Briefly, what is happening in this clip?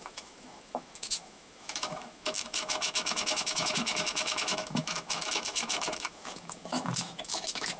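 Ratchet wrench being worked on a fitting of a motorcycle's aluminium brake-line distributor block.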